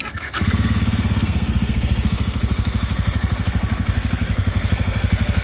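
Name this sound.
motorcycle engine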